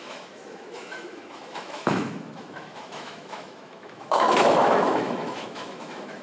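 Ten-pin bowling ball landing on the lane with a sharp thud about one and a half seconds in, rolling, then crashing into the pins a little over two seconds later; the pins clatter loudly and die away.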